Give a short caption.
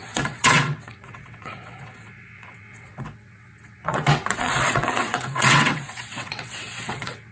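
Cardstock being handled on a sliding-blade paper trimmer: the sheet rustles and taps as it is slid into place.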